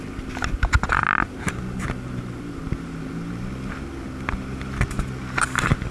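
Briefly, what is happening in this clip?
Jet ski engine idling at low speed, a steady low hum. Frequent sharp knocks and clicks run over it.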